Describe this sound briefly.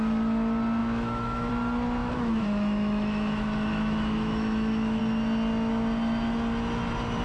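Hot hatch race car's engine heard from inside the cabin, running hard at high revs.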